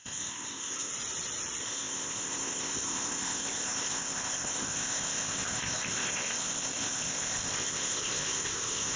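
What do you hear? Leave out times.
Prime rib steak searing on a hot grill pan over a portable gas stove: steady loud sizzling.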